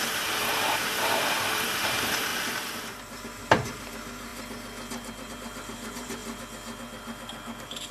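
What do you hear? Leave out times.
Mini lathe running with a tool cutting into a brass bush.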